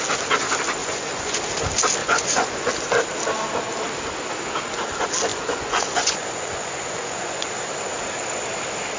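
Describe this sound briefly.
Large dog panting and moving about on dry forest litter.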